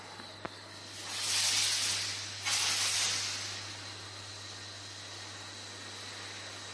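Two hisses of compressed air venting from a tube filling and sealing machine's pneumatic system. The first swells in about half a second in, just after a small click, and the second starts sharply right after it. A steady low hum runs underneath.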